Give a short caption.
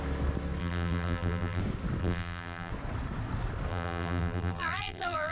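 Small Mercury outboard motor running on an inflatable dinghy under way, with water rushing along the hull and wind on the microphone.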